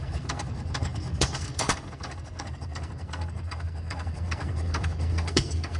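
Antique stationary flywheel gas engine running: a steady low hum with rapid clicking, and a few louder sharp strikes.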